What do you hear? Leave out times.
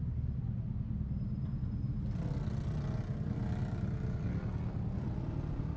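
City street traffic: a steady rumble of cars passing.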